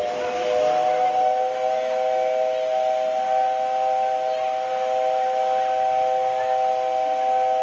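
One long blast on the steam whistle of JNR Class 8620 locomotive No. 58654, sounding as a steady chord of three notes.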